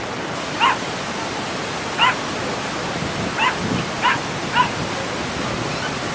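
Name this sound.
dog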